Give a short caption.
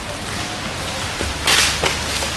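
Forest ambience.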